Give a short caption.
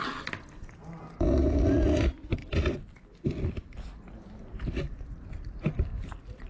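A cat and kitten eating wet cat food from a plate: many small wet clicks and smacks of chewing and licking.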